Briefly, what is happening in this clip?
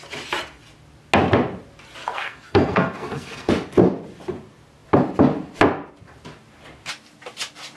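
Weathered fence boards handled and fitted on a plywood jig: wood scraping and sliding with scattered clicks.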